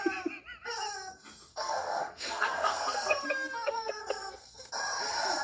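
A rubber squeaky dog toy squeaking over and over as a husky bites and squeezes it, each squeak a wavering squeal that slides down in pitch.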